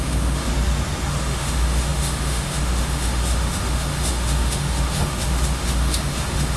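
Small paintbrush scrubbing dry weathering powder onto an HO-scale model locomotive: a run of light, quick scratchy strokes, about four a second, starting about one and a half seconds in, over a low steady hum.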